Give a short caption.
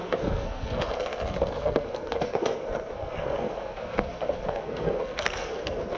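Inline hockey skate wheels rolling steadily over a plastic sport-tile rink floor, heard from the skater's helmet, with many scattered sharp clicks and clacks from sticks and puck.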